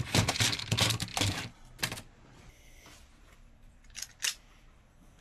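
Quick run of sharp plastic-and-metal clicks and clatter from a hand-held automatic wire stripper being handled, then a few single clicks, one about one and a half seconds in and two more past the middle.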